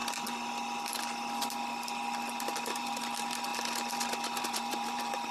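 Many small sharp clicks and handling noises as a 1/4 inch by 3/4 inch bolt is fitted by hand through a plastic bumper tab, over a steady electrical hum. Both start and stop abruptly.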